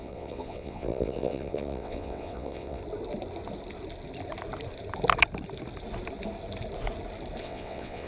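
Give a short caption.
Scuba breathing heard underwater.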